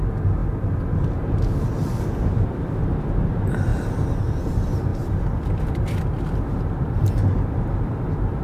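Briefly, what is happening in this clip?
Steady road and tyre rumble with wind noise inside the cabin of a Kia EV6 electric car at highway speed. There is no engine note, only the hum of the tyres on the pavement.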